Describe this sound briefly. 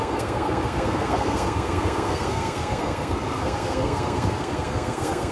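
Tram running along street track, heard from inside: a steady rumble of motors and wheels on the rails.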